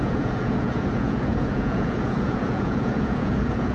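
Steady, even rumble and hiss of a film soundtrack's background ambience playing through a television's speakers, with no clear events.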